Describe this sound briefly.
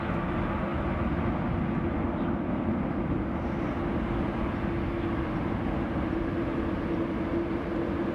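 Cathay Pacific Airbus A330 jet airliner at takeoff power, a loud steady jet roar.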